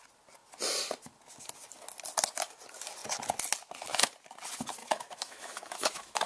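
A small cardboard blind box being handled and its flap pried open: cardboard scraping and tapping, with a short burst of rustling about a second in and busier scraping and clicking toward the end.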